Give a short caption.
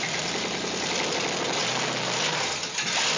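Chevrolet small-block 350 V8 on a test stand firing up.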